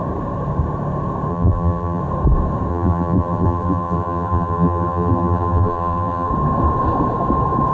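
Underwater sound heard muffled through a sealed action-camera housing: a steady low hum with a thin steady high tone, and a few dull thumps, the strongest about one and a half and two seconds in.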